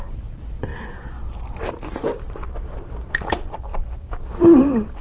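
Close-up eating sounds of spicy noodles: short noisy mouthfuls, clicks and chewing with a crunch. About four and a half seconds in comes a short hum of the voice, the loudest sound.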